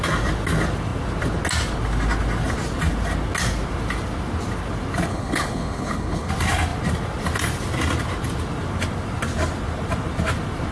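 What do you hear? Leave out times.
Irregular light clicks and taps of small metal parts and a hand tool being handled while a brass-and-steel model steam engine is put together by hand.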